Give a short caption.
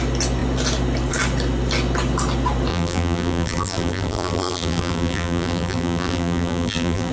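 Close-miked chewing of a poke bowl: soft wet smacks and mouth clicks scattered throughout, over a steady low hum.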